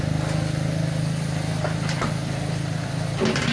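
Steady low hum with a few light knocks, the loudest a short clatter of knocks about three seconds in.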